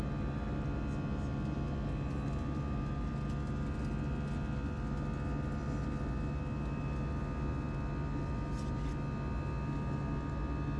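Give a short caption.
Airbus A320 jet engines and airflow heard inside the cabin during the climb after takeoff: a loud, steady drone with several steady whining tones above it.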